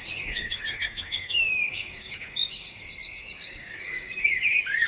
Mont-Saint-Guibert, Belgique - Birds on the early morning
Birds singing on the early morning. Spring is a lovely period for birds.
Common chaffinch, blackbird, greenfinch, european robin, and great tit.